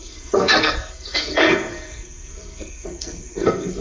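A handful of sharp clinks and knocks, four of them in the first two seconds and fainter ones near the end, each with a short ringing tail, over a steady high whine.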